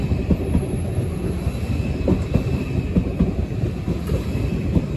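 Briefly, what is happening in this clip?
Deutsche Bahn ICE train slowing along the platform.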